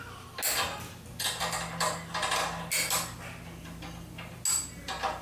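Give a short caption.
Metal clicks and clanks from handwork on a garage door torsion spring and its bar with a steel rod.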